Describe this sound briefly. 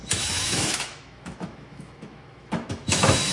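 Cordless drill-driver backing out Robertson screws from the refrigerator's inner panel: three short bursts of the motor spinning, with light clicks and handling noise between them.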